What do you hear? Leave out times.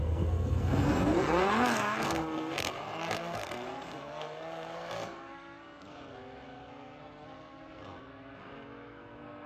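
A car accelerating hard, its engine note climbing and dropping back with each gear change.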